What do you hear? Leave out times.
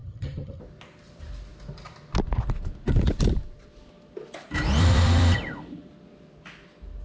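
Small FPV quadcopter being handled: knocks and scrapes as it is picked up and set down.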